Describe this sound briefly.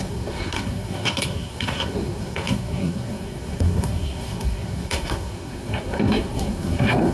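Light, irregular clicks and taps of an Allen key and small metal parts as the bolts of a jigsaw blade guide's roller bearings are adjusted.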